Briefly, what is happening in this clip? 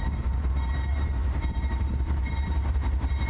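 Diesel-hauled passenger train approaching along the track: a steady low engine rumble.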